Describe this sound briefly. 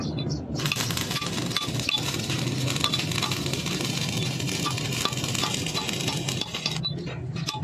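Stick (shielded metal arc) welding arc on steel, crackling and hissing steadily over a low hum.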